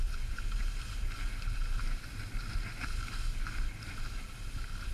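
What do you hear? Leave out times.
Wind buffeting a moving action camera's microphone: a low, gusting rumble that rises and falls unevenly over a steady hiss.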